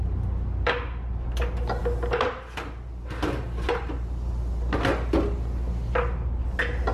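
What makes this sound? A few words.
sheet-metal brake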